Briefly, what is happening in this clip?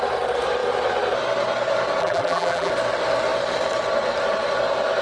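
Motorised fish-skinning machine running steadily: a loud, even mechanical hum and whir that does not change.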